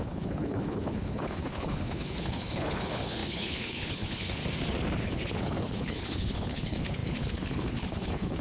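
Wind buffeting the microphone on a moving motorbike, over a steady rush of engine and tyre noise on a wet road. A hiss swells in the middle and fades again.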